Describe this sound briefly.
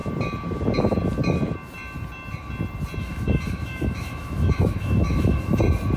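Metra commuter train arriving.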